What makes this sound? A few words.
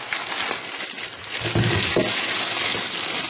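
plastic bag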